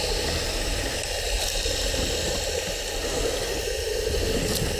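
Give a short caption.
Underwater ambience: a steady low rumble and muffled sloshing of water, with scattered sharp clicks and ticks.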